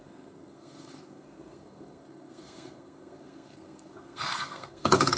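A steel square laid down and shifted on a work mat: two short scraping clatters about four and four and a half seconds in, the second louder, after a couple of faint rubs.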